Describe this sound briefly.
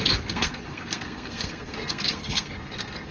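Antique stationary gasoline engine running, with a quick, uneven series of sharp clicks and knocks over a low, steady chug.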